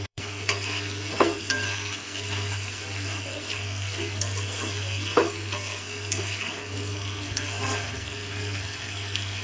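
A spoon stirring peas and masala gravy in a hot metal pan, with a steady sizzle and a few sharp clicks and scrapes of the spoon against the pan.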